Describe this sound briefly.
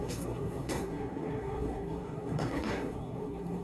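Plastic felt-tip marker pens being handled on paper.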